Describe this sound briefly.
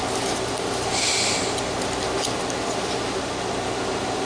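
Pocketknife blade cutting thin shavings from a small wooden carving.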